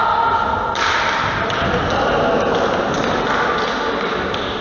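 Reverberant sports-hall ambience: indistinct voices of sitting volleyball players with a few light taps and thuds. A held high tone dies away about half a second in.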